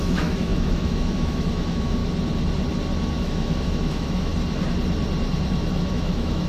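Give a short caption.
Kotoden 1200-series electric train heard from inside the front car: a steady low rumble and hum.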